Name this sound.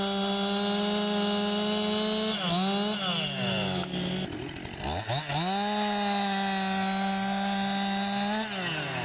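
chainsaw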